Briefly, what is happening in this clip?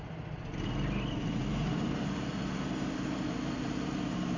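The engine of a Wood-Mizer LT35 portable band sawmill idling steadily.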